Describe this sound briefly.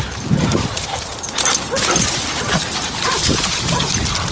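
Dogs playing on a wet, muddy beach: scattered paw thuds and scuffles in the sand.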